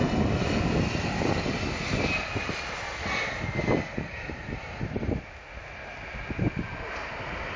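Singapore Airlines Cargo Boeing 747 freighter's four jet engines during landing. A steady jet noise carries a faint falling whine and goes into reverse thrust on the rollout. The noise eases about five and a half seconds in.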